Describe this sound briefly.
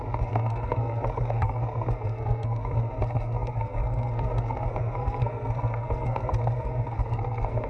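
Steady rumble and wind noise of a bicycle riding along a wet concrete path, picked up by a handlebar-mounted GoPro Hero 4.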